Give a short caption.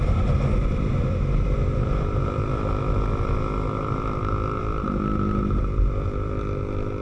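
Motorcycle engine running at a steady cruising pace with constant wind rumble on the microphone.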